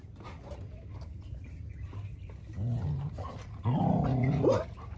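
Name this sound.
dog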